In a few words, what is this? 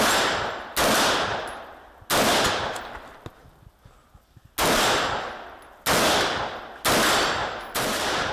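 rifle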